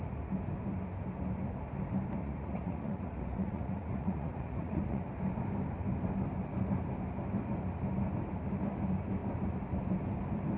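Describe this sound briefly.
Ty42 steam locomotive running under steam, heard from its tender: a rapid, steady pulsing of exhaust beats mixed with wheel and rail noise.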